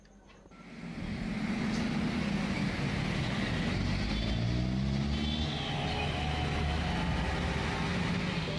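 Road traffic: a small tank truck, motorcycles and cars driving past, their engines running over a steady road noise. It starts about a second in, and an engine rises in pitch around four to five seconds in.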